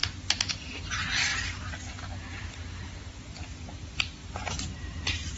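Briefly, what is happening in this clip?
A page of a large hardcover photo book being turned by hand: a few light taps.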